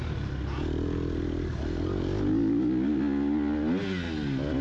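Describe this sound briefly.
Off-road racing motorcycles running hard, their engine pitch repeatedly climbing and falling as they accelerate, shift and back off.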